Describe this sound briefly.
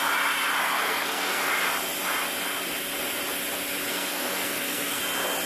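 Small electric pressure washer running, a steady motor-pump hum under the hiss of its water jet spraying a rusty steel grille panel. It starts up abruptly and runs without a break.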